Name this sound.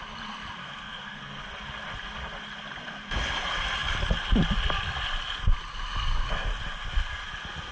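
water slide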